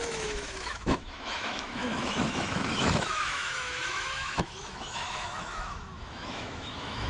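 Radio-controlled basher truck's brushless electric motor whining up and down in pitch as it is driven and jumped. There is a sharp knock about half a second in, and another about four seconds in, as the truck lands and hits the ground.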